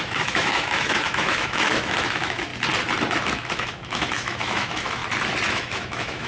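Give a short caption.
A plastic balloon packet crinkling and rustling as it is opened and handled by hand.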